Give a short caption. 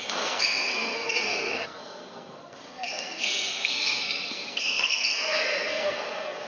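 Doubles badminton rallies in a large hall: rackets hitting the shuttlecock with sharp strikes, shoes squeaking high on the court mat, and players' shouts between points.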